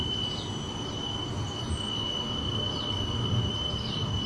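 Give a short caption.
Alstom Citadis light-rail tram rolling slowly past: a low, even rumble of wheels on rail, with a steady high-pitched tone over it.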